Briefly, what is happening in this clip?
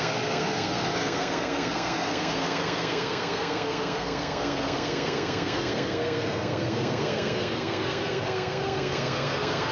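Several UMP dirt-track modified race cars with V8 engines running laps at racing speed. It is a continuous loud engine drone whose pitch rises and falls as the cars go through the corners and past the straight.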